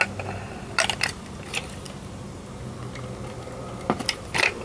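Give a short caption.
Scattered clicks, taps and light scrapes of a die-cast toy truck's plastic chassis, metal axle and plastic wheels being handled and pressed together, in short irregular clusters.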